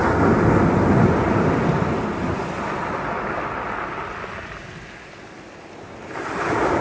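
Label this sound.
ocean waves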